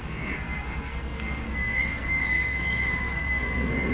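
KTM diesel locomotive's engine running, a steady low rumble with a high whine held over it from about half a second in.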